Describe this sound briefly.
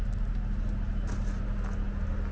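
Steady low rumble of motor-vehicle traffic, with a few faint ticks.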